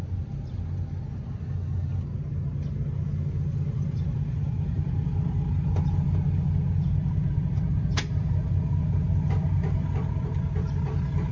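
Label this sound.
machine hum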